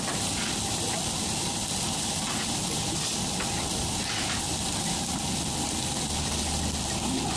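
Beef sirloin steaks searing in a cast-iron pan: a steady sizzle with scattered pops and crackles.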